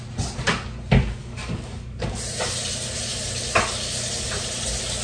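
A few knocks and clicks, then a tap turned on about two seconds in, water running steadily into a sink.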